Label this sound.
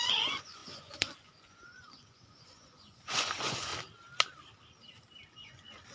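kitten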